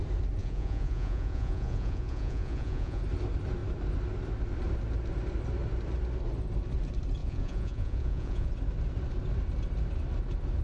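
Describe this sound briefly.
Steady low rumble of engine and road noise inside a moving bus in city traffic.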